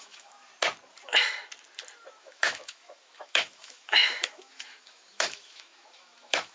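A heavy curved knife chopping a rooster into small pieces on a wooden chopping block, cutting through meat and bone. The sharp chops come about once a second, a few of them longer and rasping.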